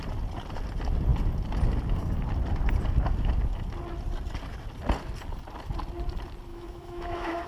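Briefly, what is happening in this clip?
Mountain bike riding over rocky singletrack: tyres crunching on loose stones, the bike rattling with many sharp knocks, under steady wind rumble on the microphone.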